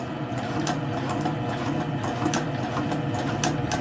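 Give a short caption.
Juki TL-2010Q straight-stitch sewing machine sewing at its slowest speed setting, about 200 stitches per minute.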